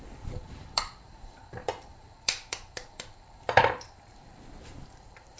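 Bread and a freshly cracked egg frying in hot vegetable oil in a frying pan, the oil spitting in irregular sharp pops and crackles, loudest about two and a half and four seconds in.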